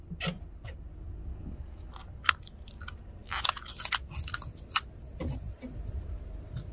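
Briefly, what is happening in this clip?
A car tyre rolling over a row of small toy buses and crushing them: a long run of sharp cracks and snaps, some single and some in quick clusters, over a low rumble.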